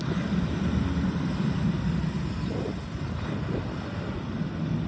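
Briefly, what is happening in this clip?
Ford E450 box truck's 6.8-litre V10 engine idling with a steady drone.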